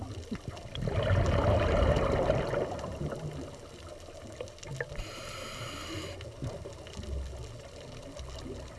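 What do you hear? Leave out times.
Scuba diver breathing through a regulator underwater.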